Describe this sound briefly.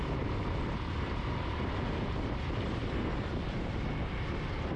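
Wind rushing over a helmet-mounted GoPro microphone on a moving motorcycle, with steady low riding noise from the bike and the road underneath.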